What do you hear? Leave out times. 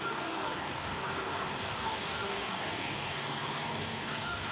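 CNG Peterbilt 320 recycling truck pulling away, its engine note falling and fading.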